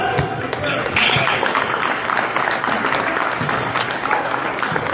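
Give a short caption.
Basketballs bouncing on a gym floor in a large echoing hall during a practice drill, with voices calling out over them.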